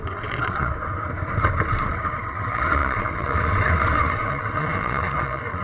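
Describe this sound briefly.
Onboard sound of an RC crawler truck driving over dirt and gravel: its motor and gearbox whining steadily, with a low rumble and rattle from the chassis.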